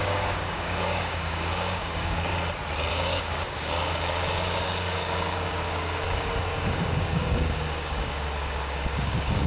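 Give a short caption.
Motor grader's diesel engine working under load as its blade pushes sandy soil, with a scraping hiss of soil.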